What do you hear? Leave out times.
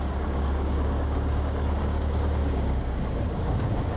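Socata TB-9 Tampico light aircraft's four-cylinder piston engine running at low power while the plane taxis, heard from inside the cabin as a steady low drone.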